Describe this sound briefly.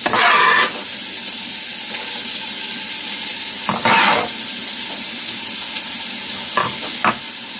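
A few short scrapes of chopped onion being gathered on a plastic cutting board.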